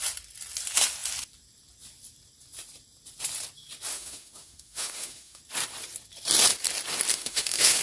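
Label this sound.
dry leaves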